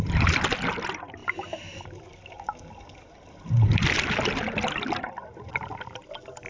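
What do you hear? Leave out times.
Scuba diver breathing through a regulator underwater, heard close.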